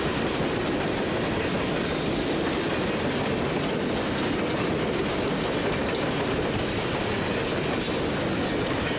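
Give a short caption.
Freight train of open-top hopper cars rolling past at close range: steady noise of steel wheels running on the rails, with no horn.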